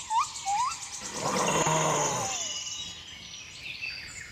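Birds calling: a run of short rising chirps in the first second, then a longer call that falls in pitch, with high rapid twittering.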